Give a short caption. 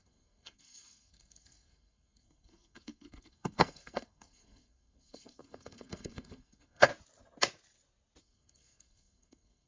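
Glossy slime being handled, giving scattered sharp clicks and sticky pops with short crackly stretches, separated by silent gaps.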